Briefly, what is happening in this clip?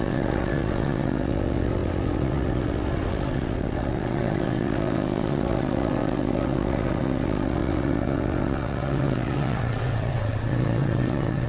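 ATV engine running under way on a dirt trail, its pitch rising and falling with the throttle.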